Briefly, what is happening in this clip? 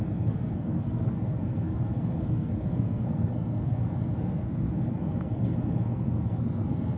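Steady cabin noise inside a Boeing 777-300ER, the rush of its GE90 engines and the air.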